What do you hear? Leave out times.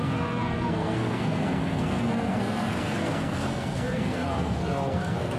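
Engines of a field of enduro race cars running laps on a dirt oval, a continuous mix of engine noise whose pitch rises and falls as cars pass, with spectators' voices mixed in.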